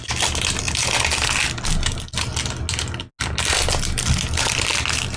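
Foil wrapper of a 2020 Topps Series One baseball card pack crinkling and tearing as it is ripped open by hand, a dense crackle with a brief pause about three seconds in.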